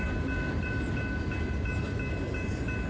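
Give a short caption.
Freight train of autorack cars rolling past.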